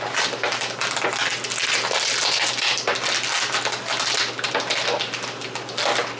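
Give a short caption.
Foil trading-card booster pack wrapper crinkling and tearing as it is handled and pulled open by hand: an irregular run of short crackles.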